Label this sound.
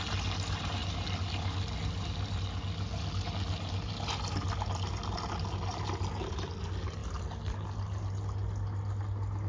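draining water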